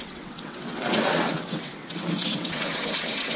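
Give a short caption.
Garden hose jet of water gushing steadily onto the remains of a pierced, burnt-out LiPo battery.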